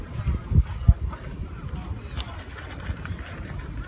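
Steady high-pitched insect drone outdoors, with a few low thumps in the first second or so.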